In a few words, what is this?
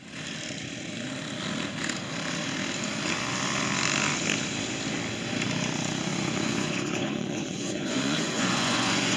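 dirt bike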